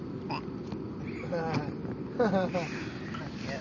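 Brief snatches of a voice, about one and a half and two and a half seconds in, over low, steady outdoor background noise.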